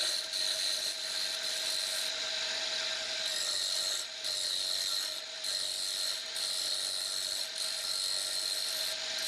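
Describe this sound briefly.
A turning tool cutting a spinning piece of carrot wood on a wood lathe: a continuous shearing hiss over the lathe's steady hum, broken by a few short gaps as the tool comes off the wood.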